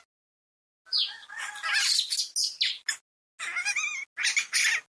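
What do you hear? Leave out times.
Baby macaque crying: a run of short, high-pitched squeals and chirps, some arching up and down in pitch, with brief silent gaps between them.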